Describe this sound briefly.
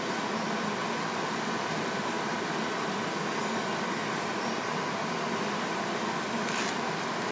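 Steady indoor background noise.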